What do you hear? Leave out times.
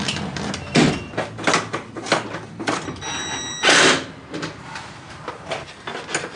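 Knocks, clicks and clunks of a BMW E39 leather front seat being set back onto its floor rails.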